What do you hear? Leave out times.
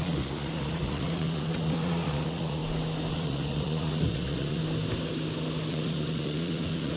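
Boat's outboard motor running steadily, a constant low hum.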